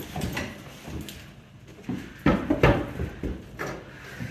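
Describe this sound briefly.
Irregular knocks and clatter of tools and objects being handled and set down at a potter's wheel.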